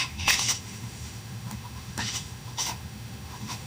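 Pages of an album photo book being turned by hand: several short, soft paper swishes, the loudest about half a second in.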